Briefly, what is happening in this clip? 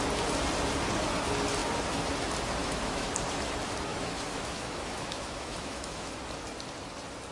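Steady rain falling and pattering, with scattered sharp drop clicks, fading out slowly to very faint.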